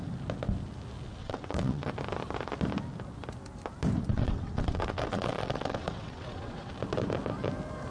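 Aerial firework shells bursting: sharp booms every second or two, with rapid strings of crackling pops about halfway through and again near the end.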